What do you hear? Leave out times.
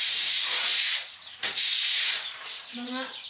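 Steady hiss of water spraying onto the coop's wet concrete floor.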